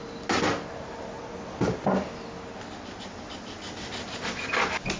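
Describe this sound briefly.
A ceramic slow-cooker crock and its lid being handled.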